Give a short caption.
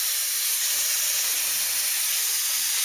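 Flip-top cap closing machine running: a steady, even hiss with a thin high whine over it.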